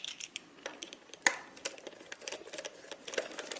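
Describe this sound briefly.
Clicks and small scrapes of a flat-head screwdriver turning a terminal screw on a plastic plug socket, with hands knocking the plastic case.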